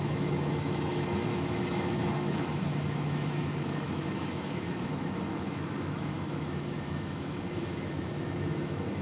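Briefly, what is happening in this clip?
Airbus A320's twin jet engines running at taxi power: a steady rushing noise with a few held tones underneath.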